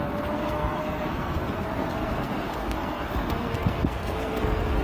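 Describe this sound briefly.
Electric scooter picking up speed from about 11 to 16 mph.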